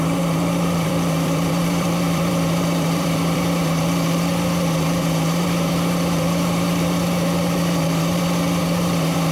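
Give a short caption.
Diesel engine of a Case earthmoving machine running steadily at high revs while the machine moves.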